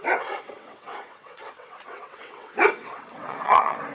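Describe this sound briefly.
A dog barking in short bursts, several times.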